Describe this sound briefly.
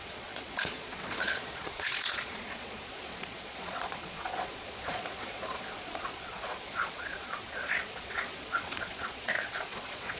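Food being chewed and crunched.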